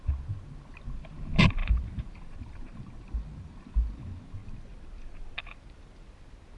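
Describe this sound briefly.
Muffled underwater sound picked up by a GoPro held just below the surface: a low, steady rumble of moving water.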